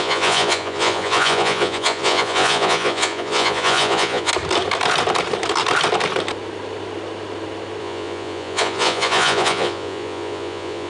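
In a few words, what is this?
clicking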